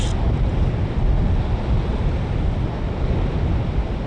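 Wind buffeting the microphone on an open boat on a river: a gusty low rumble with no clear tone.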